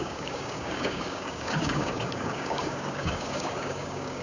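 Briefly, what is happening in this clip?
Wind on the microphone and choppy water around an anchored small boat.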